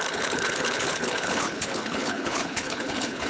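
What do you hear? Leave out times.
Lorenz single-cylinder stationary engine running steadily, belt-driving a grain mill that is crushing maize kernels into feed.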